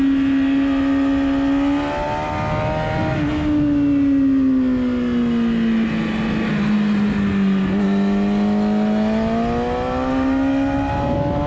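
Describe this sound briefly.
Race-track vehicle engine running hard through a lap, its pitch rising and falling with throttle and gear changes.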